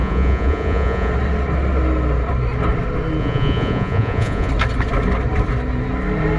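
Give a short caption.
Rally car engine heard from inside the cabin at full stage pace, the revs climbing and dropping again and again through gear changes. A few short high beeps sound now and then.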